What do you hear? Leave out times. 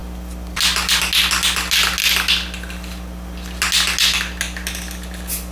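Aerosol spray can being shaken by hand.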